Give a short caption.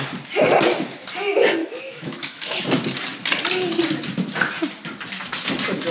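A pug barking as it chases a balloon, over many short, sharp knocks as the balloon is kicked and bounces on a hardwood floor.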